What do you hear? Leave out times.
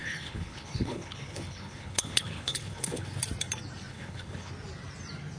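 A metal ladle and spoon clink and scrape against an aluminium pot and serving bowls in a string of short, irregular knocks while sauce is stirred and spooned.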